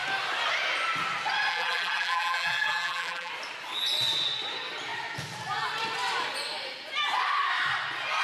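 A volleyball being struck over and over during a rally in a large gym hall, a dull thump about every second and a half. Players and spectators call out over it.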